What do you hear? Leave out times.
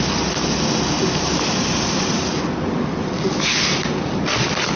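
Light kitchen handling sounds over a steady low hum.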